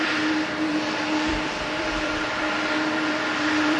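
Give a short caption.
Boeing 747-400D's four turbofan engines at takeoff climb power.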